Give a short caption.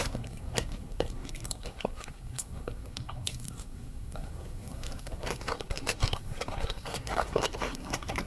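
Close-miked chewing of soy-sauce-marinated raw salmon sashimi.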